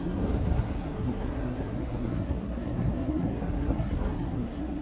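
Steady low drone of a fishing boat's engine passing, with wind buffeting the microphone.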